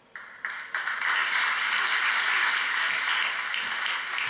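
Studio audience applauding. The clapping starts about a third of a second in, swells within the first second, then holds steady.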